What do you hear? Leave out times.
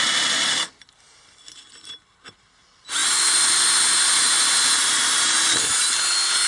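Cordless drill boring through a metal plate.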